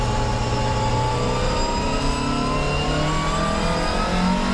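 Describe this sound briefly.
Volvo 544 race car's inline four-cylinder engine heard from inside the cabin, pulling hard with the revs climbing.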